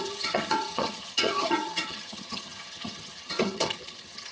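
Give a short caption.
Chopped onion frying in hot ghee with a steady sizzle while it is stirred to brown. A spoon scrapes and knocks against the pot several times.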